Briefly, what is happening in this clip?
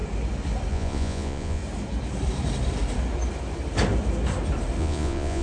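Loaded container wagons of a freight train rolling past on the rails.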